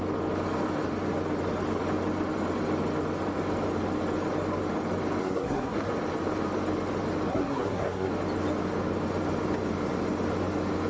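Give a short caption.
A vehicle's engine running steadily as it drives slowly, heard from on board as a constant drone with a low hum.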